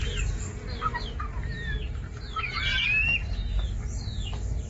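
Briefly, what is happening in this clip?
Young chickens peeping and clucking as they forage.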